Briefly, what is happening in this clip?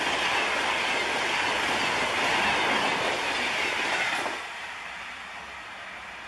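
Train horn sounding one long, steady blast as an express train approaches at speed.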